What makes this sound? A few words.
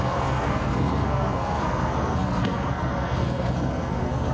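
car engine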